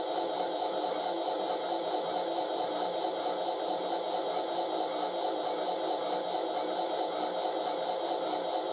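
Toy washing machine's small electric motor running with a steady, high-pitched whir as the drum turns during its spin cycle.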